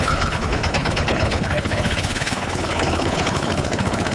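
A small engine running with a rapid, even beat.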